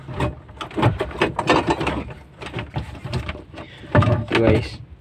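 Irregular clicks, knocks and rattles of a car stereo's metal casing and its wiring being handled.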